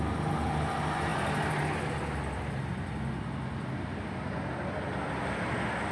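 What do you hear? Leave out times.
A Class 150 Sprinter and Class 153 diesel multiple unit pulling away from the platform. Their diesel engines run under power, loud and steady, with the engine note wavering as the train gets under way.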